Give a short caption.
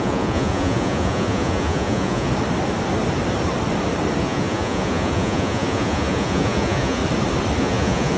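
Ocean surf breaking on a sandy beach: a steady, even rush of waves.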